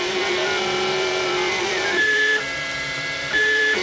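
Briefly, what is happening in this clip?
3D printer with a Flex Wheel extruder printing flexible filament onto a mask, its stepper motors whining as the print head moves. The pitch dips and shifts with each move.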